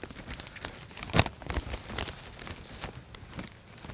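Handling noise: a plastic apron crinkling and a stethoscope being picked up and fitted to the ears, a scatter of small rustles and clicks with one sharper knock about one and a half seconds in.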